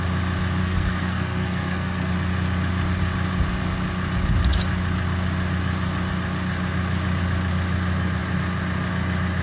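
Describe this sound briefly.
An engine idling steadily, a low even hum.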